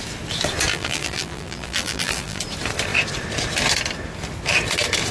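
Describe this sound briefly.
Flat steel recoil-starter spring being wound by hand into a plastic starter pulley: a run of small, irregular clicks and scrapes of metal on plastic.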